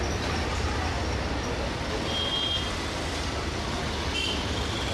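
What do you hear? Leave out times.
Steady low rumble of distant jet airliner engines running at low thrust, mixed with road traffic noise.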